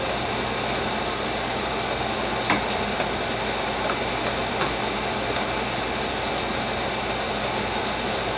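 Fork scraping and clicking in a plastic tub as boiled sweet potato is crushed: a few light clicks, the sharpest about two and a half seconds in, over a steady hiss of kitchen noise.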